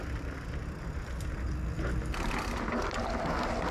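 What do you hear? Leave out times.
Mountain bike riding over rough, rocky dirt.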